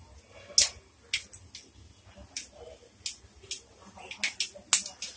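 Mustard seeds spluttering in hot oil in a kadai: irregular sharp pops, a few each second, the loudest about a second in and near the end. The popping is the tempering cue that the oil is hot enough and the seeds are bursting.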